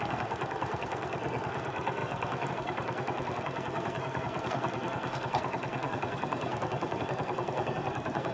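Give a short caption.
Motorcycle engine picked up by a microphone under the seat.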